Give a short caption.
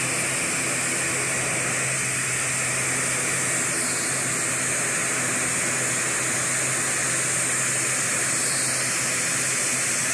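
The twin turboprop engines of an ATR airliner running at taxi power.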